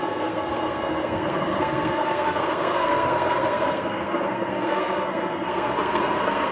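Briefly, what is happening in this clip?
Sur-Ron electric dirt bike riding along: the electric motor and chain drive whine over tyre and wind noise.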